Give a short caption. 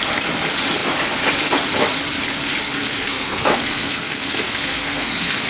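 Floured chicken pieces deep-frying in hot oil in a saucepan: a steady sizzle with scattered pops and crackles.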